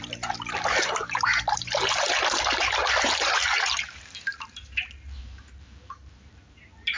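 A hand splashing and swishing water in a tub while scrubbing a rubber toy mouse, for about four seconds, then the splashing stops and a few soft drips follow as the toy is lifted out.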